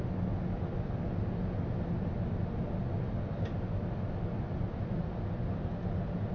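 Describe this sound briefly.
Steady flight-deck noise of an Airbus A220 airliner on final approach, with landing gear down and flaps extended: airflow and engine sound heard inside the cockpit.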